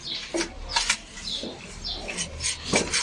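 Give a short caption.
A van's car battery being handled and lifted out of its under-seat compartment, with several sharp knocks and clinks of the battery case and its metal clamps and cables against the compartment. The flat battery is coming out to be charged.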